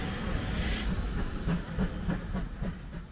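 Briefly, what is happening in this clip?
Steam train passing close by.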